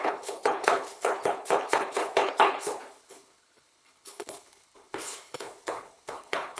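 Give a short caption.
Kitchen knife rapidly chopping onion on a cutting board.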